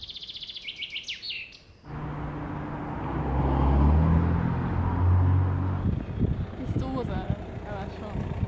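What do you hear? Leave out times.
A bird calling.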